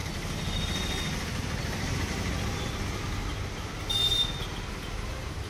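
Steady low mechanical rumble, like a motor or engine running, with a brief thin high-pitched tone about three and a half seconds in.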